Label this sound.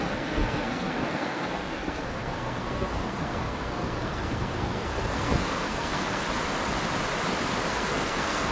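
river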